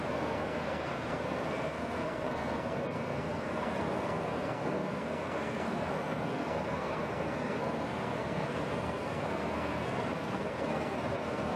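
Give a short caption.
Steady jet noise from Blue Angels F/A-18 Hornets flying around overhead, loud and even.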